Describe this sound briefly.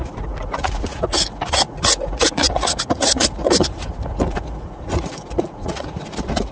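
Scattered clicks, taps and scrapes of metal parts being handled as a power amplifier's sheet-metal chassis is taken apart.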